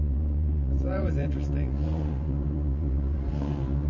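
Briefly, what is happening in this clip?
Steady engine and road rumble heard from inside the cabin of a 2001 Saab 9-5 Aero on the move, its 2.3-litre turbocharged four-cylinder running under way.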